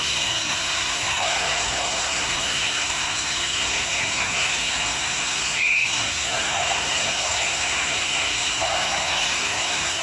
中路坑, 埔里鎮桃米里 - Sound of insects and Frogs
Sound of insects, Frogs chirping, Faced woods
Zoom H2n MS+XY
Puli Township, 機車道, 17 May 2016, ~19:00